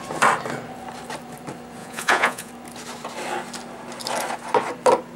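Hard knocks and clicks of a wand being pried out of its display box insert and the box handled. The sharpest knock comes about two seconds in, with two more close together near the end.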